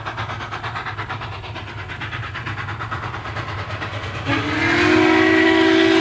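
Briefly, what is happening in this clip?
Southern Pacific GS-4 4-8-4 steam locomotive No. 4449 approaching under steam, a low rumble growing steadily louder.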